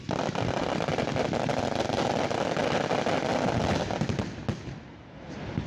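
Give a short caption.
Fireworks going off.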